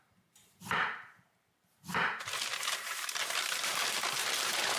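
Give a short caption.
A knife cutting through zucchini onto a wooden cutting board, about six separate cuts.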